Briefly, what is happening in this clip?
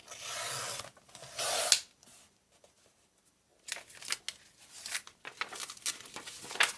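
Fiskars sliding paper trimmer cutting paper.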